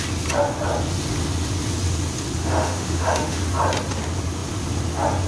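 Metal spatula scraping and clinking against a steel wok in several short strokes as eggplant slices are stir-fried in oil, over a steady low hum.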